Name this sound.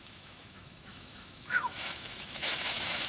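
footsteps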